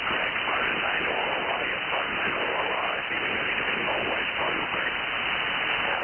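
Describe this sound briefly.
Six-metre single-sideband receiver audio during an aurora opening: a steady, rough hiss of auroral noise and aurora-smeared signals, cut off sharply at the top by the receive filter.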